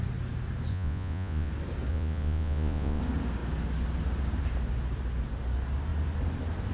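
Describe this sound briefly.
Low, steady hum of an engine running.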